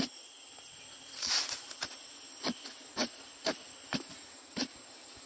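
Insects trilling steadily in two high tones, with a series of sharp knocks about every half second; the loudest knock comes about a second in.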